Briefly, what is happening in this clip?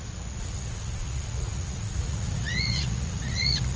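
Outdoor bird and insect ambience.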